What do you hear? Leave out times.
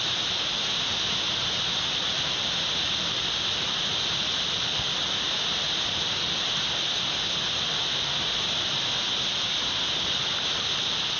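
Whitewater rushing steadily through a river play hole, an even hiss with no breaks.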